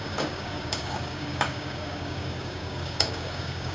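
A few sharp clinks of steel cooking utensils, a spoon and lid against steel pots, over a steady low hum. The loudest clink comes near the end.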